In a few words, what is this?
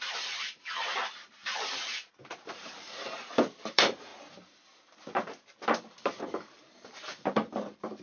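hand plane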